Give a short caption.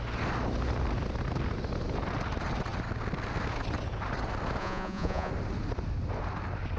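Steady wind buffeting the microphone over the low, even running of a BMW R1200R LC's liquid-cooled boxer-twin engine, at riding speed.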